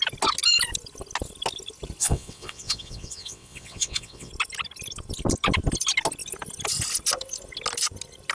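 A string of irregular light clicks and knocks, with a few sharper taps among them, uneven in spacing.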